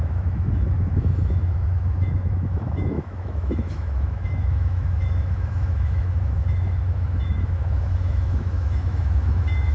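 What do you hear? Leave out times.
Amtrak diesel locomotives, a GE Dash 8-32BWH leading and a GE P42DC trailing, hauling a passenger train past with a steady, loud low rumble.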